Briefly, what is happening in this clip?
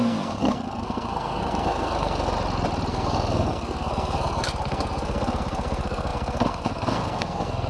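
Dirt bike engine running under changing throttle while riding a rocky trail, its revs rising and falling.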